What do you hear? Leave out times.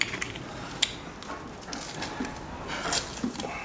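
Scattered light clicks and small knocks as a plastic ketchup bottle is handled and opened.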